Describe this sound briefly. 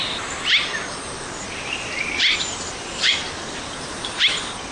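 Sri Lanka swallow calls.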